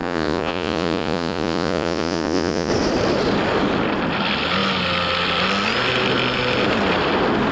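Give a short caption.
Wind rushing over the microphone of a camera mounted on a Bixler-style foam RC plane in flight, with the plane's electric pusher motor and propeller whining in several stretches as the throttle is opened and eased, its pitch wavering.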